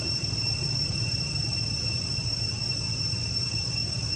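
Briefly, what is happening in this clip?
Steady high-pitched drone of forest insects, held on two even tones over a low steady rumble.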